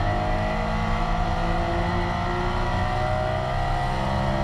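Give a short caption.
Porsche 911 RSR's air-cooled flat-six heard from inside the cockpit under racing load, the revs climbing through the gears and dropping sharply at several shifts and braking points.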